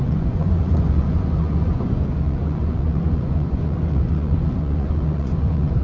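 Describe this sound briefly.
Car driving on the highway: a steady low rumble of tyre and engine noise that holds even throughout.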